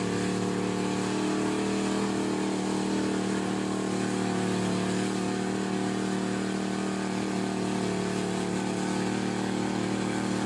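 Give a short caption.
Lifted Dodge pickup on 44-inch mud tires pulling hard through a mud pit, its engine held at high revs.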